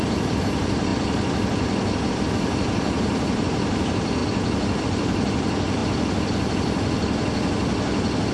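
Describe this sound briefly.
Caterpillar C13 ACERT diesel engine of a 2009 NABI 416.15 transit bus running steadily with its engine cooling fans on.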